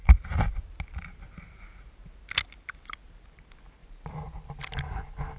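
Handling noise from a camera being set down underwater: muffled knocks and bumps on its housing over a low rumble, the loudest knock about half a second in.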